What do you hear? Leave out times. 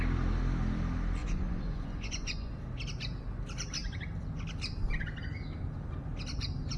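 Yellow-vented bulbuls calling, with many short chirps and squawks repeated throughout, as fledglings beg to be fed by the parent.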